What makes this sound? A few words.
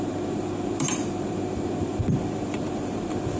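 coffee grinder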